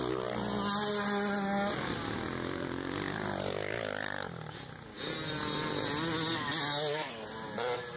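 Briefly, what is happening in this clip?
Several motocross dirt bike engines revving hard on a race track, their pitch climbing and falling as the riders work the throttle.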